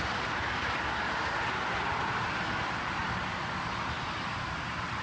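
Steady outdoor background noise: an even hiss with a low hum underneath, no distinct events.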